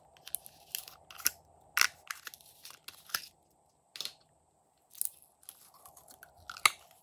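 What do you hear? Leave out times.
Glossy glitter slime squeezed out of plastic jars and worked by hand, giving clusters of sticky crackling and popping clicks with quieter stretches between. A faint steady hum runs underneath.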